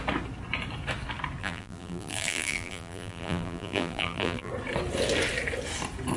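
Mouth sounds of eating batter-fried lobster: crunching bites and chewing in short, irregular strikes, louder about two and a half seconds in.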